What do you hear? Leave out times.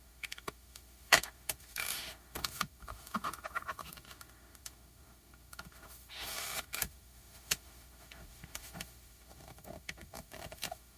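Light clicks and taps of hands handling clear acrylic stamps, an ink pad and a hinged stamp-positioning tool.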